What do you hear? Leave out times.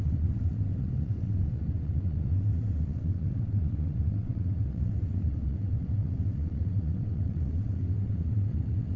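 Jet airliner cabin noise heard from a window seat over the wing: a steady low rumble of engines and airflow during the descent on approach to land.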